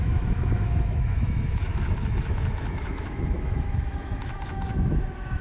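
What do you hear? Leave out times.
Audi TT RS's five-cylinder engine running at a distance over a low rumble, its tone slowly falling in pitch. Three bursts of rapid camera-shutter clicks fire through it, from a camera shooting in burst mode.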